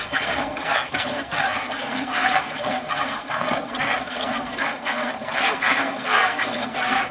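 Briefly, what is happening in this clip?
A cow being milked by hand.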